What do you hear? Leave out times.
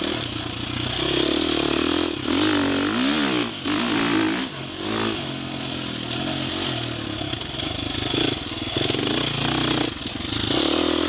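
Dirt bike engine revving up and falling back again and again as it is ridden slowly over rough, rocky trail, with the bike knocking and rattling over the bumps.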